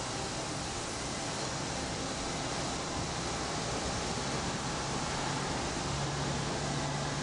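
Hyd-Mech S-25P horizontal band saw running, a loud, steady hiss of machine noise with a faint low hum briefly near the end.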